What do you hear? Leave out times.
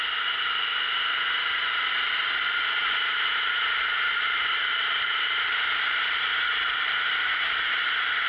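Wind rushing over the microphone of a moving motorbike, with its engine running underneath, the engine note drifting up and down with speed.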